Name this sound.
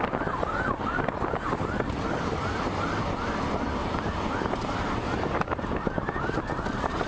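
siren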